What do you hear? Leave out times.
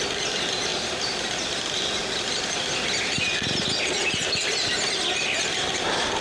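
Birds chirping: a dense patter of short, high calls over a steady outdoor background.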